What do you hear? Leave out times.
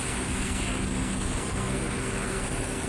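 Steady low hum of a heavy vehicle's engine running nearby, with road noise and wind on the microphone, and a couple of brief knocks.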